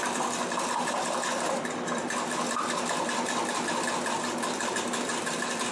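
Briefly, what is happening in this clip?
Metal utensil whisking a butter-and-sauce mixture in a glass measuring cup: a fast, steady rattle of metal against glass.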